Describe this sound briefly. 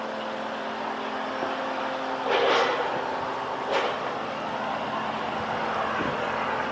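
Road traffic heard from a distance.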